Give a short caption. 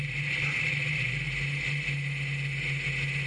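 Brisca F1 stock car's V8 engine idling steadily.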